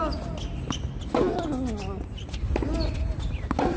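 Tennis rally: a racket striking the ball back and forth. There are two loud, sharp hits from the near player, about 1.2 s in and just before the end, and fainter hits from the far side at the start and about 2.5 s in. Each hit is followed by a short sound that falls in pitch.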